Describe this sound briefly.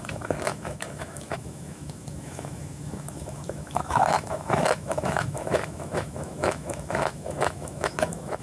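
Chalk coated in wet clay paste being bitten and chewed: a run of crisp crunches and crackles.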